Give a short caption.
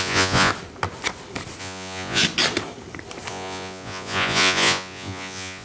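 Newspaper sheets rustling and crinkling as hands smooth and press them flat and taut on a board, in a handful of short rustles with quieter handling between.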